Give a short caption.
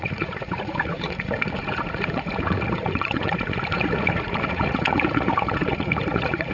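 Scuba diver breathing through a regulator, heard underwater: a short hiss on each inhale.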